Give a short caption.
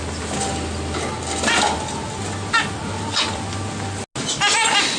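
Zebra finches calling.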